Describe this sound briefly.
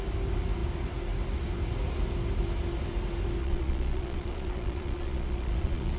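Steady low rumble of subway station background noise, with a constant mid-pitched hum over it.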